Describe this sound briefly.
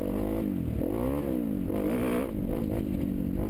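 Dirt bike engine running under load on a rough trail, its revs rising and falling again and again with the throttle. Occasional sharp knocks and rattles come through over the top.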